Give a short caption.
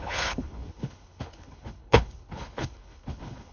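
Quick clicks and knocks as pleated blinds are fitted into the frame over a van's cab window.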